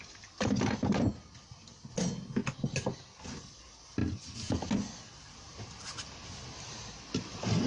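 A block of timber and a Domino jointer being handled and set against a wooden bench top: irregular knocks and bumps in several short bursts, with no machine running.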